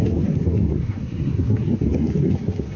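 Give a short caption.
Wind buffeting a handheld phone's microphone: a loud, low, fluctuating rush.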